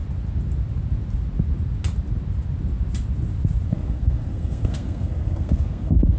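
Kittens' paws pattering and thudding on tatami mats as they play, over a steady low rumble. A heavier low double thump comes about five and a half seconds in, as a kitten jumps off a floor cushion onto the mats.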